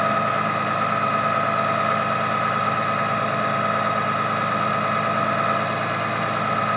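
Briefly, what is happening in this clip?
Truck's Cummins 6.7L diesel running steadily at idle while the boom hydraulics operate, with a steady high whine over the engine hum.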